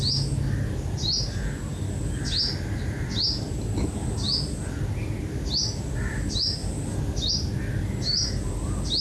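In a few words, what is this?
bird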